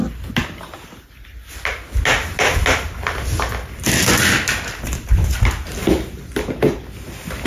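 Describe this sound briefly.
Irregular light taps and clicks of plastic: toddlers' straws and plastic cups knocking and poking on plastic booster-seat trays.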